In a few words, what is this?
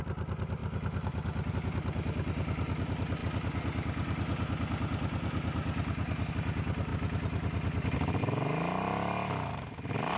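motorcycle engine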